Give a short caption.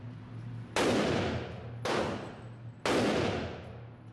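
Handgun shots on an indoor range, each crack ringing off the walls.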